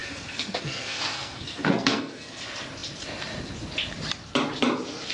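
Light clattering and clicks as metal pliers and a wire fishing leader are handled at a steel cleaning table, over a steady background hiss.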